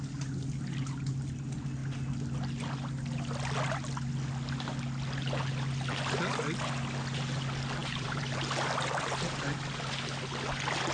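Lakeshore ambience: a steady low hum under a light wash of water noise, growing a little busier toward the end.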